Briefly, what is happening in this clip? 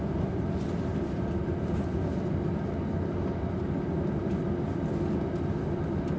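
Steady running noise of a JR East Tōkaidō Line train at speed, heard inside the upper deck of a double-decker Green car: an even, low-pitched rumble from the wheels on the rails and the running gear, with faint steady tones and no change in level.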